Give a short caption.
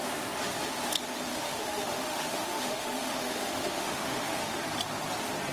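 Steady mechanical background hum.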